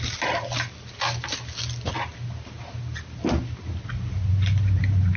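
A few light rustles and small knocks from hands fitting a craft mask onto a plush toy, spread about a second apart, over a low steady hum.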